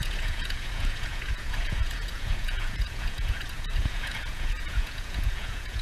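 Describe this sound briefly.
Wind buffeting the microphone in an uneven low rumble, over a steady wash of water along the rocky shore, with a few scattered faint clicks.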